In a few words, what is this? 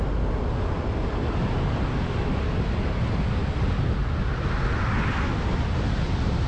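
car driving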